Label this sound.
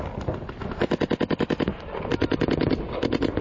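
paintball marker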